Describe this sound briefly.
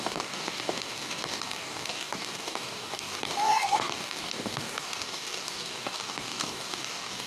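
Rain falling on leaves: a steady hiss with many separate drips and drops landing.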